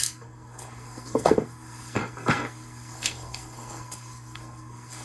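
About six small separate clicks and taps as a bobbin case is fitted into the hook of a Yamata FI900 household sewing machine, over a steady low hum.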